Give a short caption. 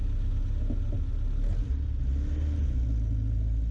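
Off-road 4x4's engine working under load while driving through deep snow, heard close from the bonnet, over a heavy low rumble; the engine note rises and falls several times as the throttle changes.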